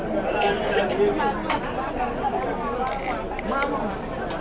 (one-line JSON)
{"title": "Marche Kermel, Rue de Essarts, Dakar, Senegal - food market", "date": "2020-02-26 15:06:00", "latitude": "14.67", "longitude": "-17.43", "altitude": "18", "timezone": "Africa/Dakar"}